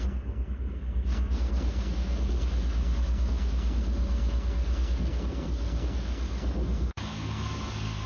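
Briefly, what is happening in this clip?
Motorboat engine running under way, a loud, fast low throb under a hiss of wind and water.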